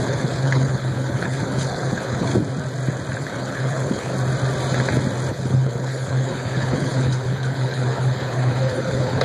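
Outdoor background noise with a steady low hum beneath it and a few faint clicks.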